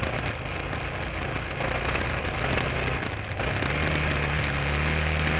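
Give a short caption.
Honda XR650R's single-cylinder four-stroke engine running under way, its pitch stepping up and down as the throttle changes.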